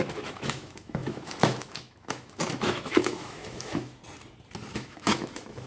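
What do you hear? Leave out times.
A taped cardboard shipping box opened by hand: packing tape tearing, cardboard and plastic packing rustling and crinkling in irregular bursts, with occasional sharp knocks and clicks.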